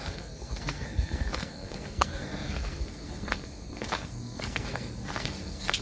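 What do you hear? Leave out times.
Footsteps of people walking along a garden path.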